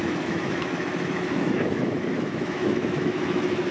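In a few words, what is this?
diesel locomotive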